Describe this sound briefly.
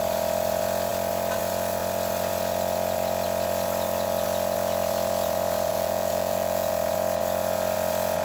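Spray gun hissing while an air compressor runs steadily, spraying finish onto wood.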